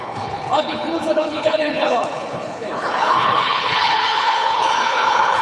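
A handball bouncing and thudding on the wooden floor of a sports hall, with a few sharp knocks about a half and one and a half seconds in. Girls' voices shout and call over it, with long held calls in the second half, echoing in the large hall.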